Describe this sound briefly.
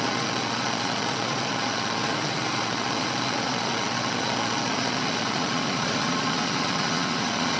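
Zero-turn riding mower's engine idling steadily after a cold start.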